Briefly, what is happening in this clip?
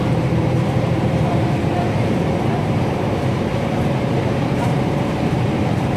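Mercedes-Benz OM 926 LA inline six-cylinder diesel of an OF-1724 city bus running steadily, heard from inside the bus: a continuous, even engine rumble.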